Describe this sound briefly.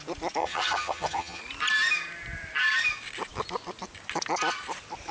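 Baby river otter making happy noises: quick runs of short, high squeaky calls.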